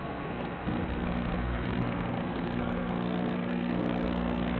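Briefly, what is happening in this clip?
Loud, steady static hiss with a low buzzing hum from an analog FPV goggle video recorder, which picks up noise from the video link rather than sound from the drone.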